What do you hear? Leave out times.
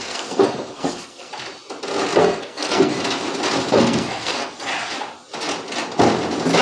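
A 750 lb upright piano carried down a flight of stairs on a mover's back.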